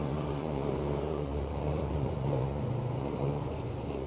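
Yamaha scooter engine running steadily while cruising at low speed, with wind and road noise on a wind-furred external mic. The engine note shifts slightly about one and a half seconds in.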